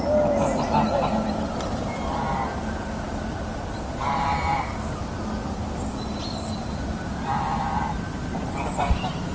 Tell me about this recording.
Farm ambiance in the quiet village of Houx.